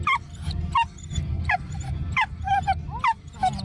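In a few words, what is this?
dog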